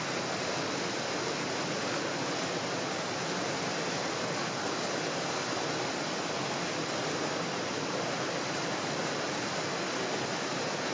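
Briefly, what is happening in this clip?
Steady, unbroken rush of the Skookumchuck Narrows tidal rapids: a very large tide drives the current hard through the narrows, breaking it into a standing wave and whitewater.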